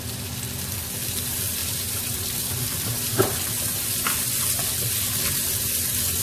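Sliced onions and browned garlic sizzling in hot oil in a wok and being stirred with a wooden spatula; the sizzle builds a little once the onions go in. One sharp knock about three seconds in.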